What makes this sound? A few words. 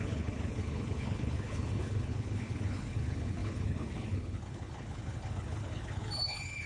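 vehicle engine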